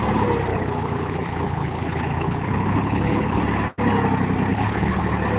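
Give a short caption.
John Deere tractor's diesel engine running steadily under load as it pulls a cultivator through the soil, its pitch wavering slightly.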